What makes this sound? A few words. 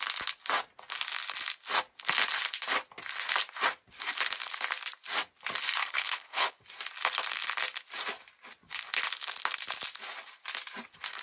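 slime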